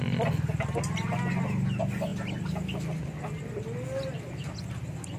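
Brooding Bangkok game hen clucking low and continuously as she is disturbed on her nest, with short high peeps from newly hatched chicks; the clucking grows slowly quieter.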